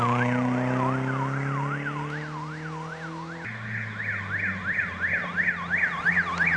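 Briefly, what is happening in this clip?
A rally car's engine revving hard through a hairpin, its pitch climbing and falling with gear changes and lifts. After a cut, a fast warbling siren sounds over a 4x4's engine pulling uphill.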